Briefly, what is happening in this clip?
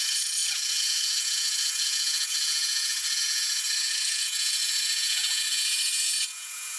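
A few faint clicks.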